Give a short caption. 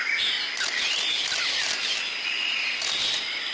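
Outdoor nature ambience of birds and insects chirping over a steady hiss, with scattered short calls and crackles.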